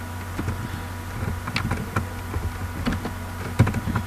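Computer keyboard keystrokes: irregular taps as a word is typed, with a louder keystroke near the end, over a steady low hum.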